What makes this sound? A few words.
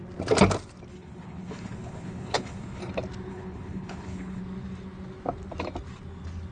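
machine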